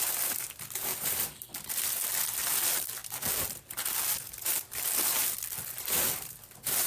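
Crinkly packets of craft kits being handled and gone through, rustling and crinkling in irregular bursts with short pauses between them.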